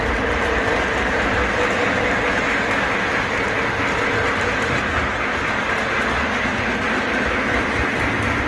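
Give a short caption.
Model freight train rolling past on its track: a steady running noise of wheels on rail with a faint steady hum.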